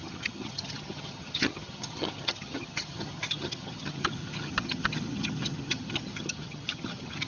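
People eating at a table: crunchy bites and chewing, including raw green chili peppers, with irregular clicks of chopsticks and spoons against metal bowls. A low rumble swells and fades about halfway through.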